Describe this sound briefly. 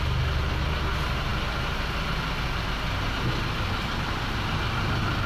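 Mitsubishi Montero Sport engine idling steadily.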